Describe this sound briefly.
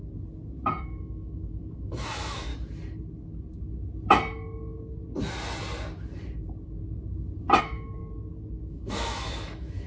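A man breathing hard through a set of 205-pound barbell deadlifts.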